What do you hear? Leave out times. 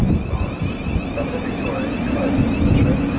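Thameslink Class 700 electric multiple unit moving along the platform: a steady low rumble of wheels on rail under a high, even whine from the train's electric traction equipment.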